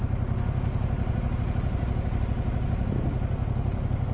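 Motorcycle engine running at low, steady revs while the bike rolls slowly, a fast even pulsing exhaust note with no revving.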